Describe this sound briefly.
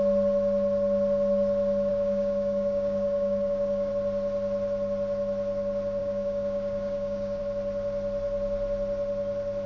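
A hand-held 17.5 cm five-metal singing bowl, with a fundamental near 189 Hz, ringing with a low tone that pulses in a slow wobble over several higher overtones.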